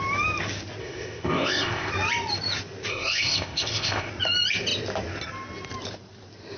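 Rhesus macaques giving short, high-pitched squeaky calls, each one rising and falling in pitch, repeated many times.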